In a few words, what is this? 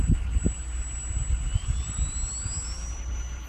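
RC airplane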